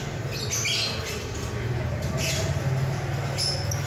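Caged lovebirds giving a few short, shrill chirps about a second in, midway and near the end, over a steady low hum.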